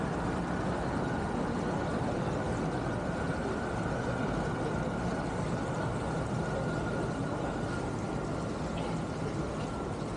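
Passenger motor ship under way: a steady engine drone mixed with rushing water and wind noise, with a faint high steady whine on top.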